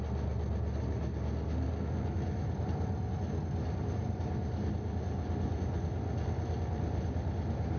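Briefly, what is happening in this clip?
Diesel locomotive engine running steadily, heard up close from the front of the locomotive as the train rolls slowly over yard tracks.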